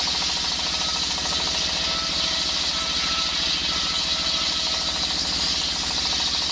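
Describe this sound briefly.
Stationary single-cylinder diesel engine running steadily under load, driving a large circular saw blade that rips lengthwise through a hard coconut palm log.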